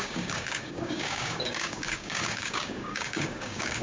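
Press photographers' DSLR camera shutters firing in rapid bursts, sharp clicks coming in quick overlapping clusters throughout.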